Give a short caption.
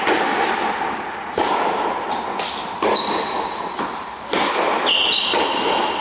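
Tennis rally in an indoor hall.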